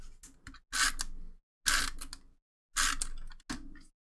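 Tombow MONO permanent adhesive tape runner drawn across the back of a cardstock die-cut, about five short scratchy strokes roughly a second apart.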